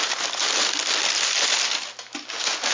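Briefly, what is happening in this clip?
A cardboard shipping box being opened.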